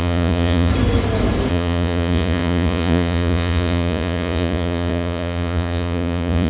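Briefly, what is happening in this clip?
ČS8 electric locomotive and its passenger train rolling slowly past as it departs, with a steady rumble of wheels on rails.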